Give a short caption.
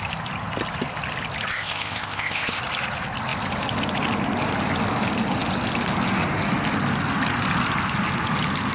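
Water from a garden hose overflowing the rim of a plastic tub and pouring steadily into a muddy puddle, a continuous splashing trickle.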